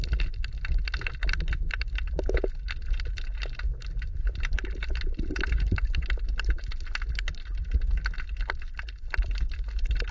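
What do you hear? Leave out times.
Underwater sound picked up by a camera moving among rocks.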